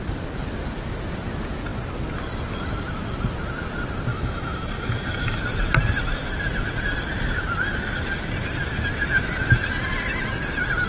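Electric motor and gear whine of RC scale crawler trucks working slowly up a rock, a wavering high whine that grows louder over the second half. One sharp knock cuts through about halfway.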